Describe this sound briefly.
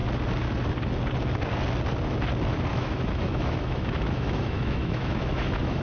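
TVS Apache RTR 180's single-cylinder engine running steadily at highway speed, under heavy wind noise rushing over the helmet-mounted microphone.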